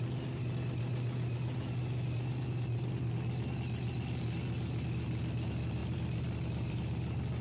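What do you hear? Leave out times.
Supercharged drag-racing engine of a funny car running loudly and steadily at idle, a deep even hum.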